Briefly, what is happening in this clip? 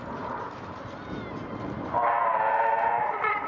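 Steady jet roar from a formation of BAE Hawk jets of the Red Arrows flying a smoke display.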